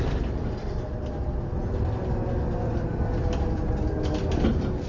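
Ikarus 412GT trolleybus standing at a stop with its equipment running: a steady low rumble with faint even hums and a few short clicks.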